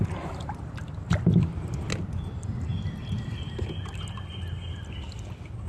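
Water lapping and sloshing against a kayak's hull as it drifts, with a sharp knock on the hull about one and a half seconds in and a lighter one just after. A faint thin high tone runs through the middle.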